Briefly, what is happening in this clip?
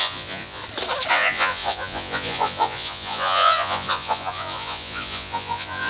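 A flock of domestic chickens clucking, many birds calling at once in a dense, continuous stream of short calls.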